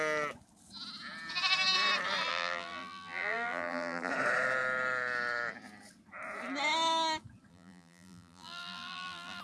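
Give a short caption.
Flock of sheep and lambs bleating, one call after another with many overlapping.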